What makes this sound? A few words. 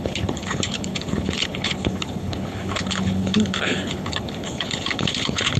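fuel pump module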